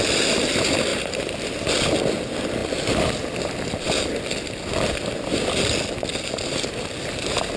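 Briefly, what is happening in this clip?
Footsteps tramping through thick fallen leaves on a steep trail.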